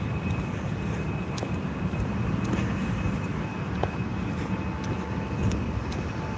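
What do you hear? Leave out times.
Steady outdoor street ambience: a low, even hum of road traffic, with a faint steady high tone running through it.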